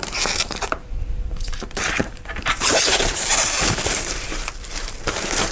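Clear plastic shrink-wrap being peeled and torn off a cardboard box, crinkling and crackling, loudest about two and a half to three and a half seconds in.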